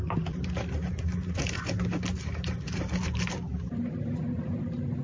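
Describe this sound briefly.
Cheese being grated on a metal box grater: a quick run of short scraping strokes over a low steady hum.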